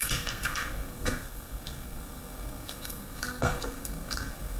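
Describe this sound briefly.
Hand tools being picked up and handled on a wooden tabletop, wire strippers among them: scattered clicks and knocks over a steady room hiss.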